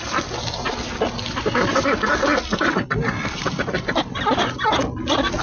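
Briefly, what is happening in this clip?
A group of domestic white ducks quacking and calling.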